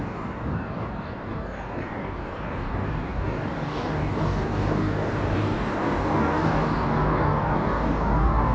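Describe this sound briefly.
Street traffic noise with a Tatra T3 tram running in on its tracks.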